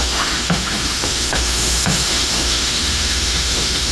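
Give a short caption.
Butter melting and sizzling in a nonstick frying pan.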